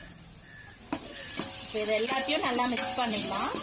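Metal spoon stirring spice powders into a sizzling onion and curd masala in a large metal pot. It clacks against the pot about a second in, then scrapes with squeaky, bending tones over a steady sizzle.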